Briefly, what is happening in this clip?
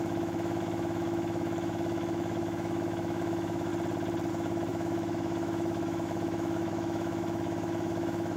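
Old 8 hp diesel engine running steadily while driving a rice mill, a constant loud hum.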